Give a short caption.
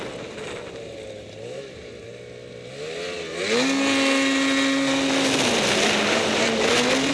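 2013 Ski-Doo Summit X 800R E-TEC snowmobile's two-stroke twin engine revving hard and dropping back as the throttle is opened and released.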